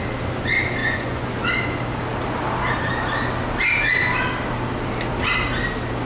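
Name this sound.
dog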